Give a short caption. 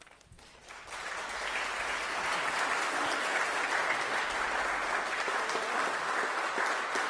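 Church congregation applauding.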